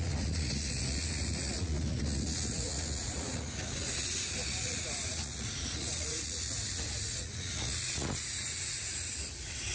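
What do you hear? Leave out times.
Vintage 4-4-0 steam locomotive, Virginia & Truckee No. 22 "Inyo", hissing steam in repeated bursts over a low rumble beside its wooden coach.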